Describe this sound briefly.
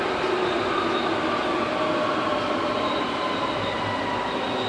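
Tokyu 8500 series train's Hitachi GTO-thyristor VVVF inverter and traction motors, heard from inside the motor car over steady wheel-on-rail rumble. The inverter whine glides slowly down in pitch in several tones as the train slows.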